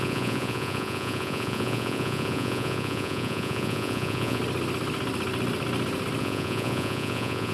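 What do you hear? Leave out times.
A powered coconut husk stripping machine running steadily as whole coconuts are pushed into it to tear off the husk.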